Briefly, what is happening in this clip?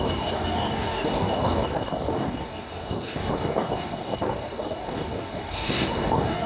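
DB Cargo Class 66 diesel locomotive passing close by, its two-stroke V12 engine running with a steady throb.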